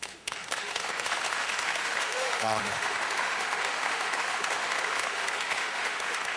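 Audience applauding steadily for several seconds, a dense patter of many hands clapping that builds up about half a second in and eases off slightly near the end.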